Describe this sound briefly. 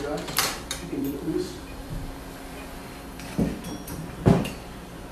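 Steel surgical instruments clinking and clattering against each other, with several sharp knocks.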